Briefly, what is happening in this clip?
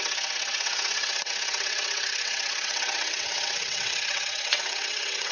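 Axminster scroll saw running and cutting through a small wooden blank.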